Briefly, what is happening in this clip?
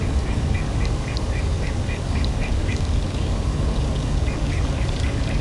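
Steady low wind rumble on the microphone.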